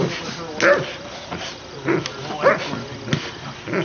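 A young Doberman gripping and tugging a protection bite suit, making short vocal sounds several times over a few seconds. A man's brief exclamation comes about a second in.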